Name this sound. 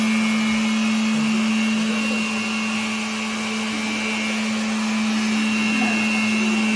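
leaf blower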